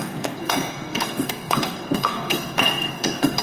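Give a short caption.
Masons' steel trowels clinking and tapping against brick and block as several bricklayers work: irregular sharp metallic taps, some ringing briefly.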